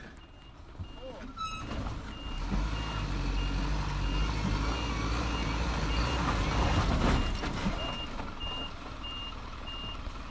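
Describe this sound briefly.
Four-wheel-drive tow vehicle reversing in low range under load, its engine running with the revs rising and falling.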